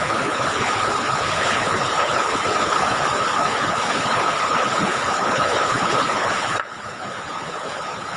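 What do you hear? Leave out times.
Steady rush of river water over rocky rapids.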